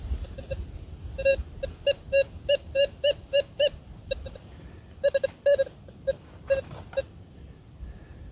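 Minelab Gold Monster metal detector sounding a run of short, quick beeps of one steady pitch as its coil is swept over the dug soil, then a second cluster of beeps a little later: a target signal in the dirt.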